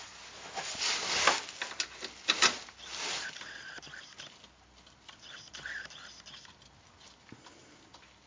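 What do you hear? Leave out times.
Metal clinks and scrapes of a steel pinch bolt being worked into a MacPherson strut's hub carrier clamp.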